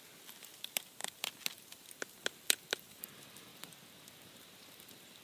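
Campfire crackling: a run of small sharp pops and snaps, loudest in the middle, over a faint steady hiss of burning embers.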